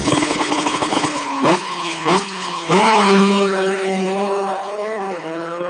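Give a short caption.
Two-stroke Kawasaki Ninja drag bike launching and accelerating flat out: the engine note climbs through each gear and drops at every upshift, about seven shifts, growing fainter as the bike runs away down the strip.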